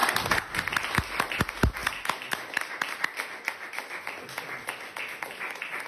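Audience applauding with many hands clapping, slowly dying down, with two dull knocks about one and a half seconds in.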